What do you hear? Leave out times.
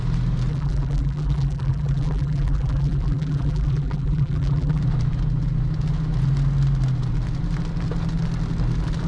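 A car's engine and road noise while driving, heard from inside the car.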